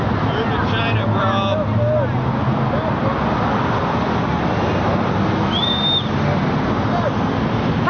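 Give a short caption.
Road traffic passing through an intersection: a steady wash of car engine and tyre noise.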